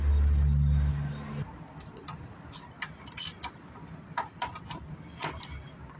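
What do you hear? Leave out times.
Sharp metallic clicks and clinks at uneven intervals.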